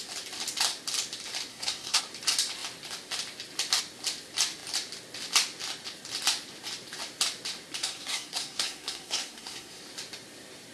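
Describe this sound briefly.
A plastic 3x3 Rubik's cube being turned by hand.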